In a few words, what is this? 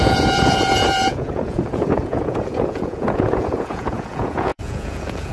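vehicle horn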